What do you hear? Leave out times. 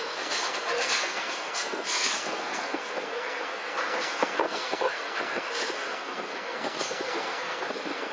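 Freight train of covered hopper cars rolling past, its steel wheels making a steady rolling noise broken by irregular clicks as they cross rail joints.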